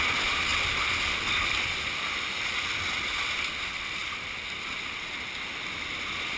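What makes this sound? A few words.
river rapids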